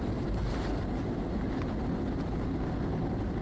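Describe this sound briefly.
Airbus A320 heard from inside the aircraft: a steady rumble of engines and airflow that holds even, with no sudden changes.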